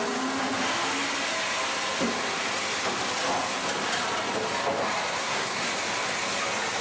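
Suction gold dredge running: a steady drone from the dredge's engine and pump, with water and gravel rushing out of the suction hose into the sluice box.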